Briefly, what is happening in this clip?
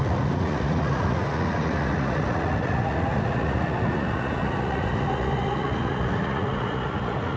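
Class 465 Networker electric multiple unit pulling out of the station: a steady rumble of wheels on the rails.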